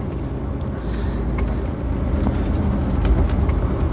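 Inside the cab of a 410-horsepower 4x2 lorry running empty up a hill: a steady low engine and road drone that slowly grows a little louder, with a few faint clicks and ticks.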